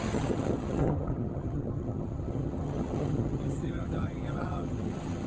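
Thunder from a lightning storm right overhead, with a loud peak about half a second in and continuous rumble over steady heavy rain.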